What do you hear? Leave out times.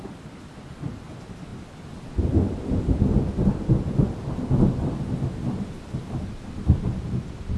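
Thunder rumbling in long rolls over a steady wash of rain.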